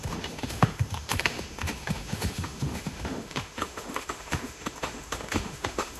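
Horse hoofbeats on a leaf-littered dirt trail: an uneven run of dull knocks, several a second.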